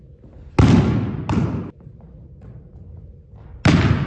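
Volleyball spiked hard by hand: a sharp echoing smack, then the ball slamming onto the wooden gym floor less than a second later. A second spike cracks out near the end.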